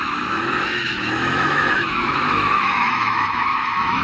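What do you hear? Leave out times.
2009 Pontiac G8 GT's V8 engine revving up and down as the rear tyres squeal through continuous drifting.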